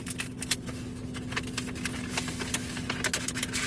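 Paper rustling and crinkling as a letter and its envelope are handled and unfolded, with small scattered clicks and one sharper snap a little over three seconds in, over a steady low hum.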